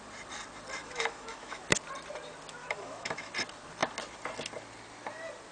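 Irregular clicks and knocks from an antique gramophone's wooden cabinet and fittings being handled, with one sharper knock about one and a half seconds in.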